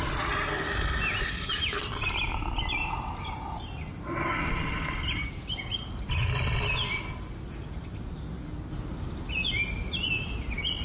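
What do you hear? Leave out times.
Small birds chirping over and over on a steady low background rumble.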